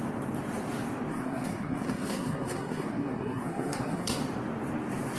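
Dry cloth towel wiping the plastic drip tray of a towel warmer. It makes faint rubbing and a few light knocks over a steady low hum; the clearest knock comes about four seconds in.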